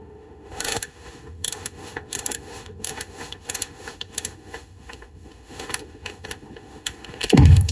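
Socket ratchet on an extension clicking in short irregular runs as it turns a cap-type filter wrench, loosening the oil filter. A louder clatter comes near the end.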